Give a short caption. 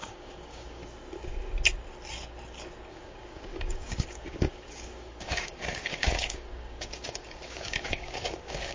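Chunks of freezer frost being bitten and chewed close to a microphone: irregular crisp crunches.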